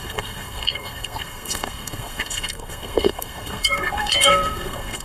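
Soft chewing of glutinous rice balls with a few small mouth clicks. About three and a half seconds in, a metal spoon clinks against a cut-glass bowl, and the glass rings briefly.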